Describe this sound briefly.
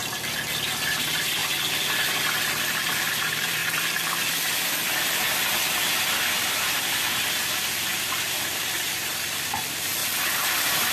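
Pieces of snakehead fish frying in hot oil in a wok: a steady, loud sizzle.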